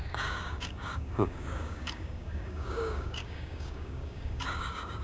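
A woman's faint, shaky breathing in distress, with a short whimper that falls in pitch about one and a half seconds in.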